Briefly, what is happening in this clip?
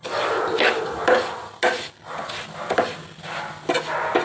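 Spatula scraping along the pan as semolina is stirred while it dry-roasts.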